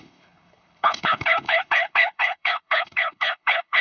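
Wild turkey calling: a steady run of about a dozen loud, evenly spaced yelps, about four a second, starting about a second in.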